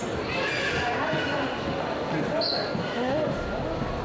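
Indistinct voices of people talking in a hallway, with footsteps on a hardwood floor.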